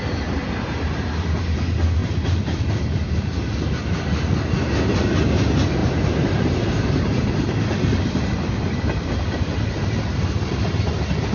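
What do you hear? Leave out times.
Freight cars rolling past: steel wheels running on the rails in a steady, continuous noise, with occasional clicks.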